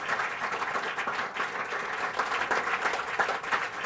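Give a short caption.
Audience applauding steadily, many hands clapping at once: the applause that closes a talk.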